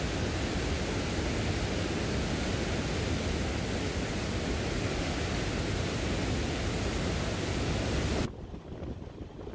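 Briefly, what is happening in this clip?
Lower Spokane Falls roaring: steady, loud rushing of whitewater.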